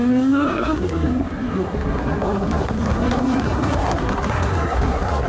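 BMW M2's N55 turbocharged straight-six accelerating hard with traction control partly off. The revs climb steeply, dip, then rise again more slowly. A brief tyre squeal about half a second in marks the rear wheels breaking traction in a small drift.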